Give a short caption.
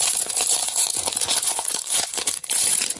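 Wrappers on a Zuru 5 Surprise Toy Mini Brands capsule being torn and peeled off by hand, in repeated bursts of tearing and crinkling with short pauses between.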